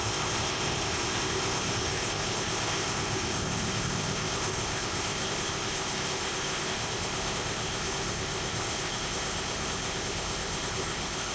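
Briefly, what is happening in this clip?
2001 Ford Crown Victoria's 4.6-litre V8 starting up, its revs flaring briefly before settling to a steady idle, running after its broken timing chain guides were replaced.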